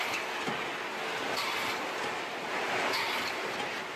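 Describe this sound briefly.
Fish processing machines and conveyors running, with a steady clattering rattle, frequent short knocks and a faint hum.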